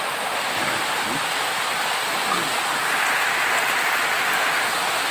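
A steady hiss of water, the sound of rain or running water, holding at an even level and swelling slightly in the middle.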